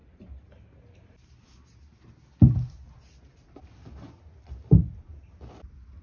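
Two dull thumps about two and a half seconds apart, with faint clicks and handling noises between them.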